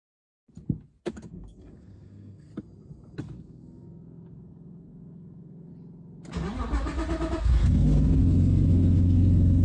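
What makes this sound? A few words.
car engine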